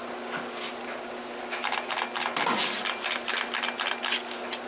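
Light, irregular clicking from a handheld cordless drill and a small plastic part being handled, starting a little over one and a half seconds in and going on almost to the end, with the drill's motor not running. A faint steady hum sits underneath.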